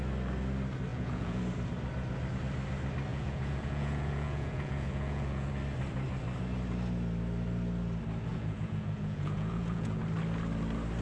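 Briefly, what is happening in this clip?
Yamaha Bravo 250 snowmobile's two-stroke engine running under way while towing a loaded sled trailer. Its note rises and falls with the throttle.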